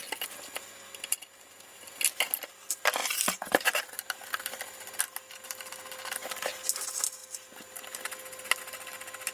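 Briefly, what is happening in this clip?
Screwdriver work on a metal avionics case: scattered clicks, taps and small metal rattles as the tiny slotted screws are undone and the back cover is taken off.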